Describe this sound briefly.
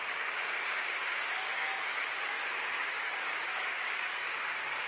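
Large concert audience applauding.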